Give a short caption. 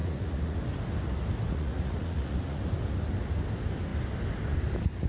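Steady rushing of the River Feugh in flood, a torrent of white water pouring through the Falls of Feugh.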